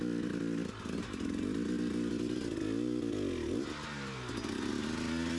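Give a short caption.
KTM 300 XC two-stroke enduro bike engine being ridden hard.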